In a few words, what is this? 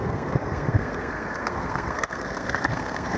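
wind noise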